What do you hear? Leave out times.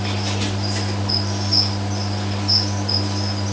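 A cricket chirping.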